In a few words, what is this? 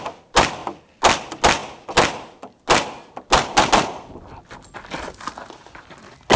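pistol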